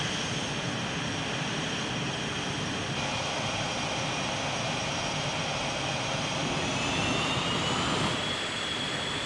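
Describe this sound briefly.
F/A-18 Hornet twin General Electric F404 turbofans running on the ground: a steady high-pitched turbine whine over a rushing roar, changing abruptly several times.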